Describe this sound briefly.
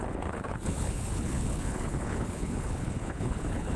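Steady wind rumble on the microphone of a vehicle moving along a road, over engine and tyre noise from traffic.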